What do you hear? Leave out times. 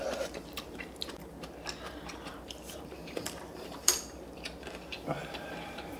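People eating ramen: several long noisy slurps of noodles or broth, with chewing and a few sharp clicks between them.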